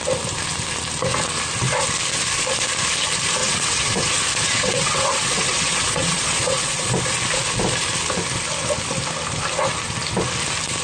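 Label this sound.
frying onions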